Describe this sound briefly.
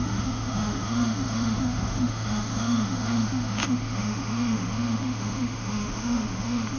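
Tractor engine running steadily while it works a Metal Fach front-loading bale wrapper.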